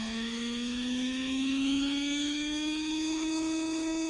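B&R Signature Series brushed stock RC motor, thought to be a 27-turn, spinning up on a motor dyno. Its whine rises in pitch as the supply voltage is stepped up, then holds steady about three seconds in at full speed.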